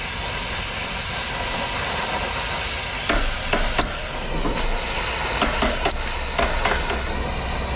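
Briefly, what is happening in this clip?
Oxy-acetylene torch flame hissing steadily as it heats the brazed copper line joints on an AC compressor to unbraze them.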